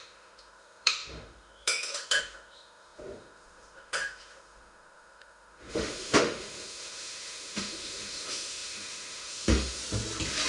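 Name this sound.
saucepan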